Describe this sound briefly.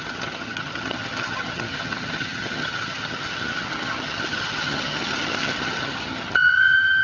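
Steady rain and wet-street noise.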